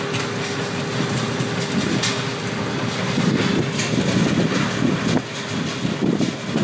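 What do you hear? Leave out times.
Komptech Cribus trommel screen and Hurrifex separator running together, a steady machine hum under the rattle of material passing through.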